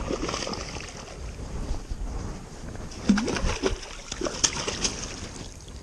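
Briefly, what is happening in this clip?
Splashing and knocks at the waterline as a hooked largemouth bass is fought close beside a kayak.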